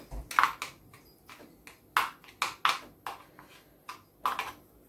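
A spoon tapping and clinking against a glass mixing bowl and small plastic pots as mashed food is scooped and portioned out: a dozen or so short, irregular taps.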